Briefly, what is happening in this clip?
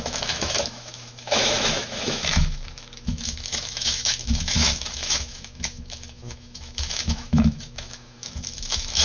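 Foil trading-card pack wrappers being torn open and crinkled, a run of irregular rips and crackles over a faint steady low hum.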